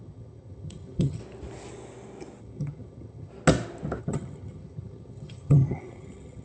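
Scattered sharp clicks and knocks from a Ruger LC9s pistol being handled for takedown, its slide eased back and its takedown pin worked with a small tool. The loudest knock comes about five and a half seconds in.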